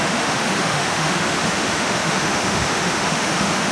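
Steady, even rushing of river water washing against a concrete bank, with no separate splashes.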